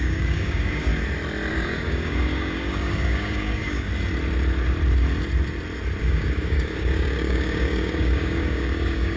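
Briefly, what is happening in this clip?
Small air-cooled single-cylinder dual-sport motorcycle engine running along a dirt road, its pitch rising and falling with the throttle, under heavy wind rumble on the bike-mounted camera's microphone.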